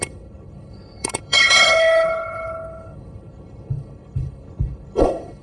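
Two short clicks, then a single bright metallic ding that rings with several clear tones and fades over about a second and a half. A single knock comes near the end.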